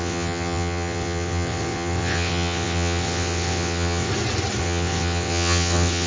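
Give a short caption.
Marinated pork chops laid into hot oil in a frying pan and sizzling.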